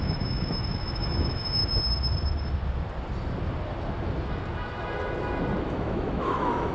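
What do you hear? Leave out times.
City street traffic heard from a moving bicycle: a steady low rumble of engines and road noise.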